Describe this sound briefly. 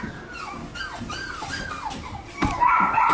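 Young poodle whining and yipping in many short, high calls, with a few louder yelps.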